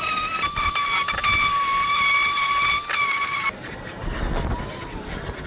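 Electric sanders running on wood: a palm sheet sander, then a random orbital sander. Each gives a steady high whine that cuts off suddenly about three and a half seconds in, leaving faint wind-like noise.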